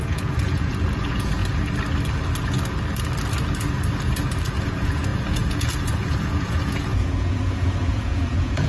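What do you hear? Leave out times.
An egg frying in oil in a nonstick pan.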